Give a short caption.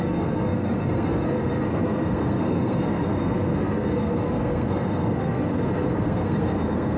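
Steady cabin noise of an Airbus jet airliner in flight, heard inside the cabin by a window over the wing.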